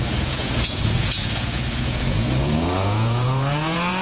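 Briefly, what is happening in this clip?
Rock crawler buggy's engine under load on a steep rock climb.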